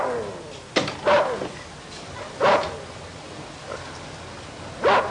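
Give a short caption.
An animal barking: five short barks at uneven gaps, each dropping in pitch.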